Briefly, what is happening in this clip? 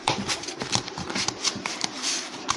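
A snakeskin-pattern wallet and its plastic wrapping handled by hand: irregular rustling and crinkling with sharp clicks.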